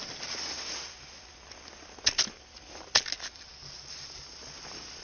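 Skis sliding and carving on groomed snow, with a steady rush of wind on the microphone. Two clusters of sharp clicks or knocks come in the middle, the loudest sounds here.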